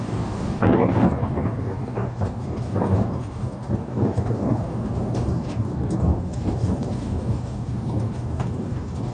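Steady rain falling, with thunder breaking about half a second in and rolling on in fainter swells for several seconds. Scattered drops tick through it.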